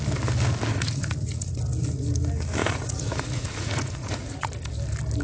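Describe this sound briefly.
Dry mud chunks broken and crumbled by hand into muddy water, giving a dense crackling and fizzing of many small clicks, over a steady low hum.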